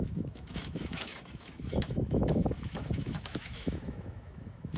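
Irregular footsteps and knocks on a sailboat's fiberglass deck while the loose forestay wire is handled, with clicks and light clatters of the rigging. The knocks bunch up loudest about two seconds in, with one sharp knock near the end.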